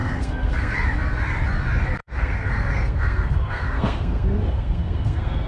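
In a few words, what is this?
crow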